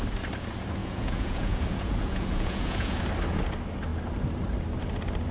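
Vehicle engine running as it drives through deep snow, under steady wind noise buffeting the microphone.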